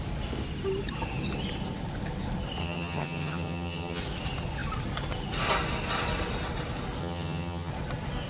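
Outdoor ambience: a steady low rumble with a few faint, short high chirps, and a brief rustling burst about five and a half seconds in.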